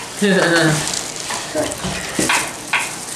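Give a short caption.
A knife chopping green peppers on a plastic cutting board.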